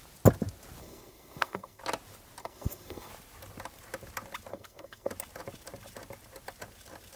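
Ratchet on a deep 10 mm socket clicking in quick short runs as a nut is backed off its stud. There is a sharp knock about half a second in and a dull thud near the middle.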